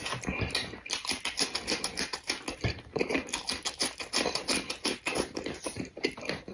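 Close-up eating sounds: wet chewing and lip smacking on a mouthful of braised pork belly, mixed with crisp crunching bites into a raw red chili pepper. Many quick clicks follow one another for most of the time.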